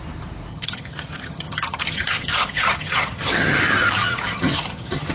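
Small shih tzu-dachshund mix dog crunching and chewing a hard treat: a quick run of crisp crunches begins about a second in and is loudest about halfway through.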